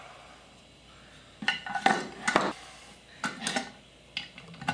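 Metallic clinks and knocks as the aluminium inverter housing and its loose metal parts are handled, starting about one and a half seconds in, with a short harsh burst at the very end.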